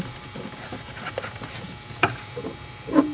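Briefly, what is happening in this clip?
Braided hose's AN fitting being threaded by hand onto an oil catch can with gloved hands: a few light clicks.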